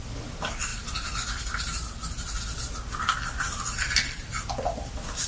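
Teeth being brushed with a manual toothbrush: faint, quick back-and-forth scrubbing strokes of the bristles, starting about half a second in.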